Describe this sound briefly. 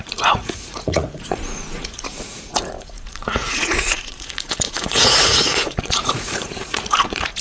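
Close-miked open-mouth chewing and lip smacking on baked chicken, with bites into the meat and frequent sharp clicks throughout.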